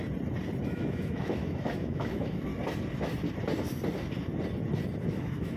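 MEMU electric multiple unit train running, its wheels clicking and knocking over the rail joints above a steady rumble.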